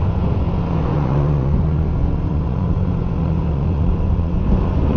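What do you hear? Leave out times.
Yamaha Smax 155cc four-valve single-cylinder scooter engine running at a steady cruise under way, heard from on board with wind and road rush over the camera microphone.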